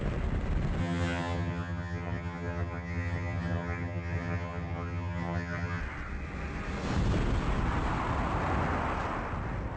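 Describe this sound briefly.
Rocket launch roar from a space-shuttle liftoff recording.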